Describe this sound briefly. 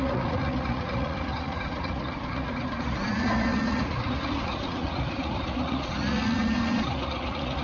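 Diesel engines of an excavator and dump trucks running steadily.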